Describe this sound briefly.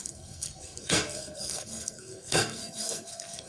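A large knife chopping through a big fish on a round wooden log block.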